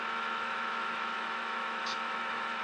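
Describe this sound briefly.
PM600 pump in priming mode.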